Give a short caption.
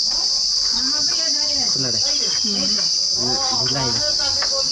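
Steady high-pitched drone of insects.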